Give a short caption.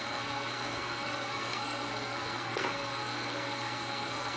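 TIG welder tacking metal pieces with a quick fusion weld, no filler rod.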